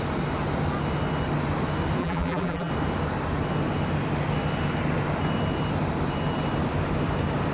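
Boeing 787 airliner's jet engines running at low power as it starts to taxi: a steady rumble and hiss with a low hum. Over it, short high beeps repeat about one every two-thirds of a second and stop near the end.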